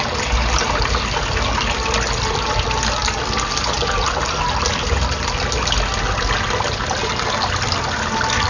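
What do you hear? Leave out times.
Steady trickling and splashing of water as a pump's outflow pours onto the surface of a small tub pond.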